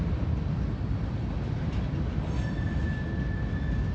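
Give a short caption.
CSX freight train's covered hopper cars rolling slowly past with a steady low rumble.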